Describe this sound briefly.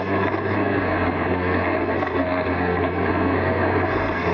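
1979 Kawasaki Invader 440 snowmobile's two-stroke engine running steadily under way along a snow trail, its pitch rising and falling a little with the throttle.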